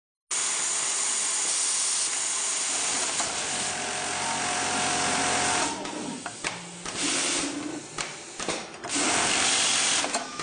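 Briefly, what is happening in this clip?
Automated industrial sewing machine on a mop-fringe production line running and stitching.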